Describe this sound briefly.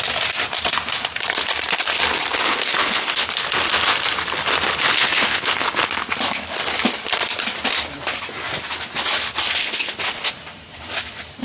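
Kitchen cooking sounds: scattered clinks and knocks of utensils against dishes and pans.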